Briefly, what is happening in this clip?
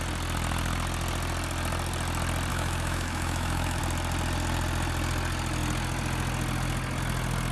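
Massey Ferguson tractor's diesel engine running steadily under load as it pulls a reversible mouldboard plough through the soil, growing louder as the tractor comes closer.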